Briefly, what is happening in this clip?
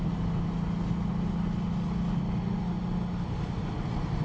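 1966 Porsche 912's air-cooled flat-four engine running steadily under load while the car cruises, heard from inside the cabin.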